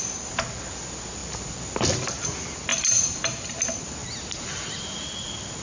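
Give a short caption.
A steel 9/16 spanner clinking against the delivery valve holders of a CAV rotary diesel injection pump as they are worked loose: about half a dozen sharp metallic clanks, each with a brief ring.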